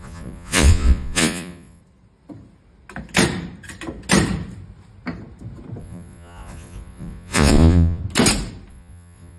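Pneumatic nailer firing about seven sharp shots into wood, mostly in quick pairs, driving nails through the redwood cross blocks into the obelisk's legs.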